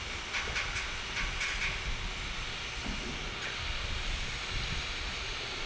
Poznan, Jana III Sobieskiego housing estate - insulation workers
construction workers during their duties on a scaffolding, putting up insulation material on the building. drilling, lifting things, hammering, power cutting, talking.